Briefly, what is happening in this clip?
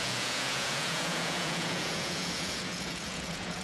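Modified pulling tractor's racing engine running flat out under load as it drags the weight-transfer sled, loud and harsh.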